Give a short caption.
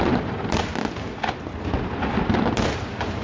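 Aerial firework shells launching and bursting: a rapid, irregular string of sharp bangs over a continuous background of noise.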